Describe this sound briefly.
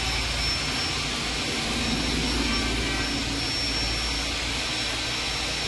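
A steady high-pitched hiss with a thin steady whistle above it.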